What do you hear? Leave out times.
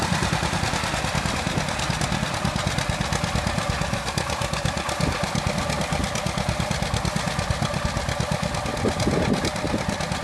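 1942 John Deere Model A tractor's two-cylinder engine running steadily under load as it pulls a disc harrow through the field, its firing pulses coming in a rapid, even beat.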